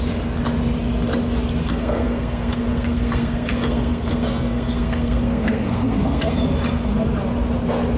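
Someone eating jjajangmyeon: metal chopsticks clicking now and then against the noodle bowl, with chewing, over a steady low hum.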